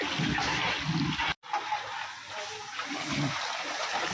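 Water splashing in a large cooking pot, with a steady rushing hiss; the sound breaks off for an instant about one and a half seconds in, then carries on a little quieter.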